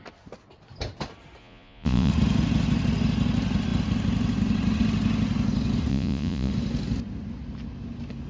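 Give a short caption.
Outdoor street noise: a loud, steady rumble that starts suddenly after a few light taps.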